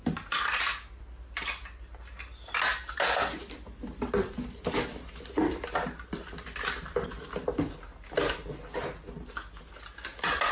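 Packing tape pulled off a handheld tape dispenser and torn on its teeth, with cardboard boxes handled and knocked, in irregular short rasping bursts.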